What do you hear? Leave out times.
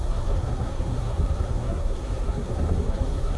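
Steady low hum and rumble of a ferry's engines carried through the ship into the cabin.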